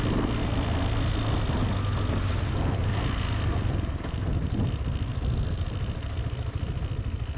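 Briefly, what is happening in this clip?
Motorcycle engine running steadily while riding: the KTM 390 Adventure's single-cylinder engine under a continuous low rumble.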